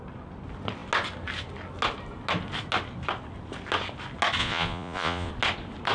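A stick being knocked and struck in play-fighting: about a dozen sharp clacks, irregularly spaced at two or three a second, starting about half a second in.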